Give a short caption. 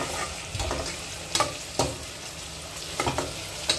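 Sliced onions sizzling in hot oil in an aluminium pressure cooker, being fried toward light golden. A steel slotted spoon stirs them, scraping and knocking against the pot at irregular moments over the steady sizzle.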